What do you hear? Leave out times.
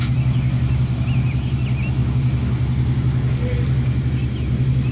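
A steady low mechanical hum from a running motor, with a few faint bird chirps over it.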